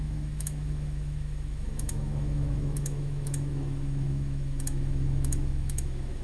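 Scattered sharp clicks of a computer mouse, some in quick press-and-release pairs, over a steady low hum.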